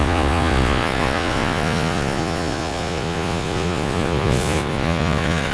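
City midibuses pulling away from a stop: a low engine rumble that drops off about half a second in, over steady traffic noise, with a short hiss of air from the brakes about four seconds in.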